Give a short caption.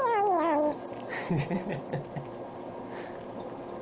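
Kitten vocalising while eating wet food.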